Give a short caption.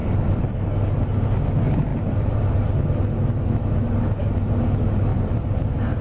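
Tosa Kuroshio Railway 9640 series diesel railcar running, heard from inside the car: a steady low engine drone mixed with wheel and rail running noise.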